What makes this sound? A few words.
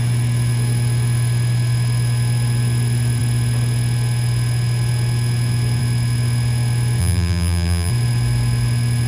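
electrical hum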